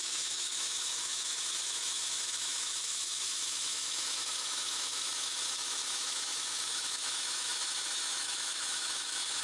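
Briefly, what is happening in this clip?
Belt grinder running with a steady motor hum while a 5160 steel knife blank is ground against a worn 36-grit belt to rough out its profile, the abrasive giving a continuous high hiss.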